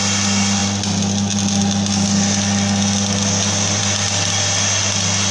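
Electric arc welding with a stick electrode on a steel frame: a steady crackling hiss from the arc over a strong, constant low hum.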